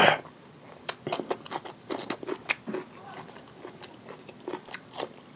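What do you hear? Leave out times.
Close-miked eating: biting and chewing on spicy chicken feet, with many sharp wet smacks and crunchy clicks of mouth and fingers working rice and curry gravy.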